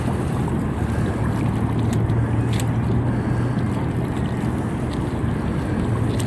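Floodwater surging up through a sinkhole in submerged pavement and churning at the surface under pressure, with wind noise on the microphone and a steady low hum underneath.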